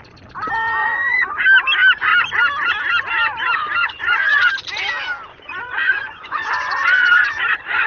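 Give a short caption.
A flock of birds calling, many honking, wavering calls overlapping in a dense continuous chorus.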